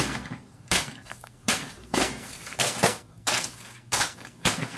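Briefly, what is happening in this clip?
Shipping packages, padded envelopes and plastic mailers, landing one after another on a pile.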